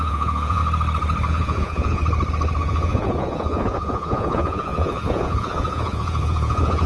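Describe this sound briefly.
Triumph Street Triple 675's inline three-cylinder engine idling steadily.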